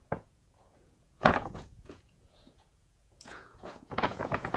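Brown kraft-paper shopping bag rustling and crinkling as it is handled, in short bursts: a click just after the start, one crinkle about one and a half seconds in, and a run of rustles near the end.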